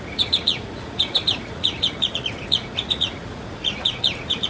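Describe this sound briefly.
Automaton singing bird in a c.1870 Japy Frères carriage clock, its bellows-blown whistle giving high, rapid chirping trills.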